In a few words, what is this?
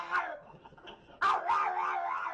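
dog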